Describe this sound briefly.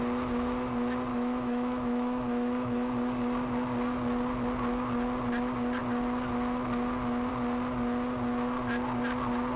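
Mazda RX-8's two-rotor rotary engine held at steady high revs through a drift, heard from inside the cabin.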